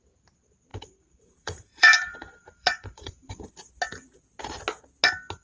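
A perforated steel spoon clinking against a steel pot as gulab jamuns are pressed down into sugar syrup: four sharp, ringing metal clinks about a second apart, with a few fainter taps between them.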